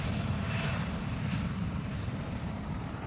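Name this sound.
jet engine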